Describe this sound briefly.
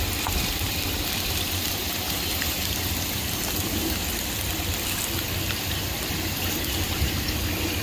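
Shallow creek water trickling over rocks.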